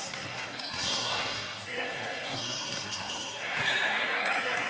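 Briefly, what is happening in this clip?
Pickup-style basketball game in a gym: a ball being dribbled on a hardwood floor, with players shouting and calling to one another in the echoing hall.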